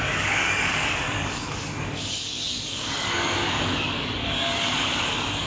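Steady mechanical running noise and hiss of factory machinery around a paper slitting and rewinding machine, with a hissing sound that swells and fades about every two seconds and a brief sharper hiss about one and a half seconds in.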